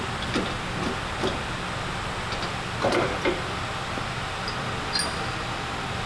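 Light knocks and clicks of a Salisbury differential carrier being fitted into its axle casing: a handful of separate taps over a low steady hum, the loudest about three seconds in.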